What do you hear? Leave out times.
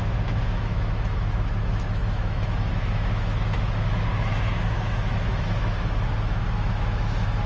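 Caterpillar C15 diesel engine of a straight-piped Kenworth T800 semi heard from inside the cab, pulling up through the gears.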